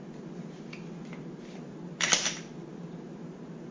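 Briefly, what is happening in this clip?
Glock 48 pistol being handled.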